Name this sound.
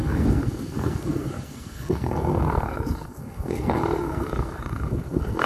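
lion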